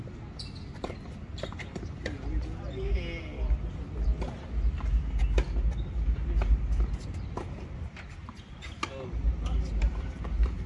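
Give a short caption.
Tennis ball struck by rackets and bouncing on a hard court in a rally, a string of sharp pops, with wind rumbling on the microphone.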